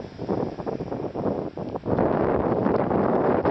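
Wind buffeting the microphone in irregular gusts, becoming loud and steady from about one and a half seconds in.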